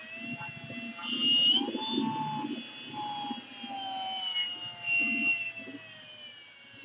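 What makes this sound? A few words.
cordless drill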